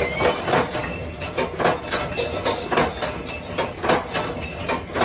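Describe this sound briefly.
Flywheel-driven mechanical power press shearing steel bars into short pieces.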